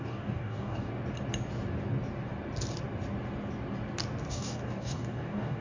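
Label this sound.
glass pieces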